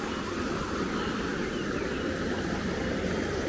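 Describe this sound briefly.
River water rushing, a steady even noise.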